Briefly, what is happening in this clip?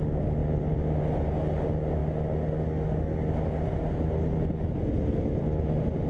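Motorcycle engine running on the move, with wind rushing over the microphone.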